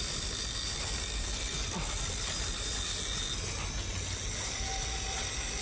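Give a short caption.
Steady low mechanical rumble with a hiss over it and faint high whining tones, unchanging throughout: the drone of running machinery.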